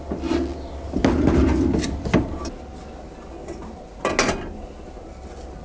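Metal workshop clatter: several sharp clanks and knocks as the clamps of a knife lead-setting machine are handled, then a ladle knocking against a small pot of melted lead on a gas ring about four seconds in, over a steady low hum.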